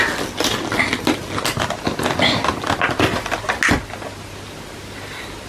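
Fingers working at a cardboard advent calendar box: a run of clicks, taps and card scrapes, with the loudest a sharp snap about three and a half seconds in.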